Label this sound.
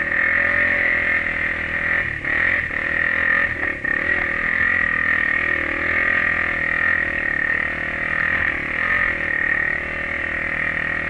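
ATV engine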